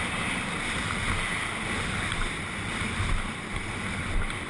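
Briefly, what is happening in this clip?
Wind rushing over the camera and tyres rolling on asphalt as a carrilana, an engine-less gravity racing cart, coasts downhill.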